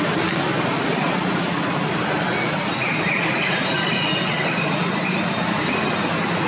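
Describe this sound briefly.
Outdoor forest ambience.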